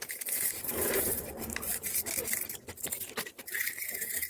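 A brush scrubbing carbon deposits off a diesel EGR valve, here a Renault 1.5 dCi K9K's, in short, uneven scratching strokes.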